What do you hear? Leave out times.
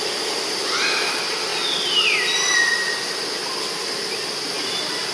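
Steady insect drone.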